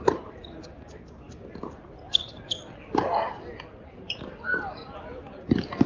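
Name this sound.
tennis ball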